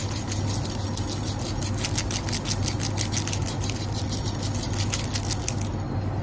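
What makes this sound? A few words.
sesame seeds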